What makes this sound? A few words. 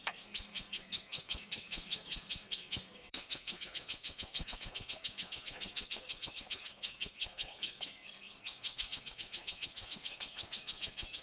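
sunbird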